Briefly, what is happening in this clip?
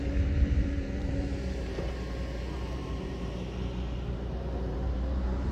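Kobelco excavator's diesel engine running steadily.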